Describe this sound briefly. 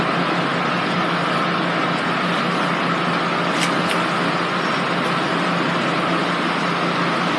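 A steady background hum and hiss, like a fan or air conditioner running in the room, with a few faint clicks.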